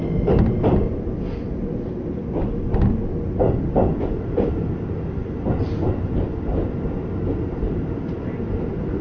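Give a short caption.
Keikyu New 1000 series electric train running, heard from on board: a steady low rumble of wheels on rail.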